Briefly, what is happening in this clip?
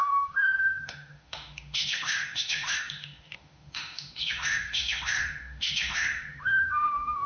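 A talking budgerigar chattering in short raspy bursts of rapid clicks, each ending in a brief whistled note that glides up or down.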